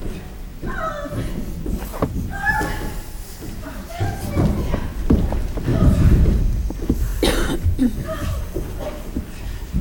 wuppertal, kurt-drees-str, opera
inside the opera, during the performance of the dance piece komm tanz mit mir by the pina bausch ensemble
soundmap nrw - social ambiences and topographic field recordings